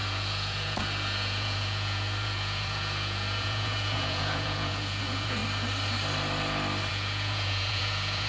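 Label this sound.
staple gun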